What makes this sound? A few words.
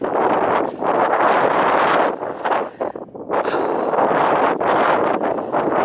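wind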